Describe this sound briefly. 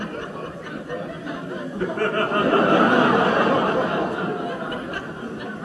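Audience laughing.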